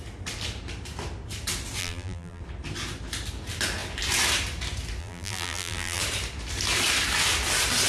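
Gift wrapping paper being torn and crumpled off a box by hand, in short rips with a longer, louder stretch of tearing near the end.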